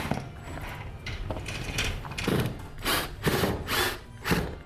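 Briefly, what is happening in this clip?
Cordless drill-driver driving screws to fasten a curtain-rod scroll bracket to the wall, in a series of short bursts, its motor whine rising as it spins up.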